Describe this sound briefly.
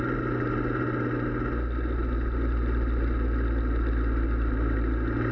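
Yamaha Blaster's two-stroke single-cylinder engine running under way at a steady pace.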